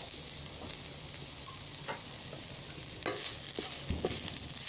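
Freshly grated coconut sizzling with a steady hiss as it dry-roasts in a hot kadai. A wooden spatula scrapes and knocks against the pan as the coconut is stirred, with one sharp knock a little past three seconds in.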